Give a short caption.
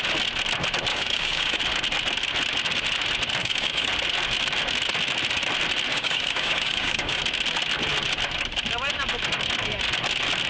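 Hail hitting the car's roof and windshield, heard from inside the moving car as a loud, steady, dense noise.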